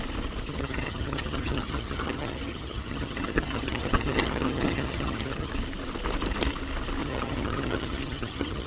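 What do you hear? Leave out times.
Full-suspension mountain bike ridden fast down a dirt singletrack, heard from a camera mounted on the bike: tyres rolling over dirt and stones with the bike rattling, over a steady low rumble, and sharp knocks from bumps now and then.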